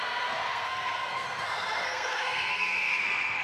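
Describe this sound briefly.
Basketball being dribbled on a hardwood court during live play, with voices calling out on and around the court.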